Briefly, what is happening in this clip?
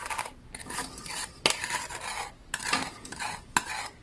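Wooden spoon scraping a thick egg-yolk and brown-sugar mixture out of a bowl into a saucepan: faint, uneven scraping strokes with a few light clicks of utensils against the bowl and pan.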